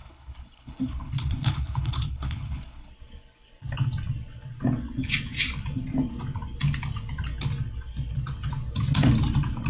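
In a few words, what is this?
keyboard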